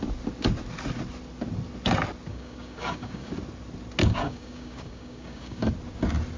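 Scattered soft knocks, clicks and rustles of someone moving about and handling things inside a parked car's cabin, about one short sound a second.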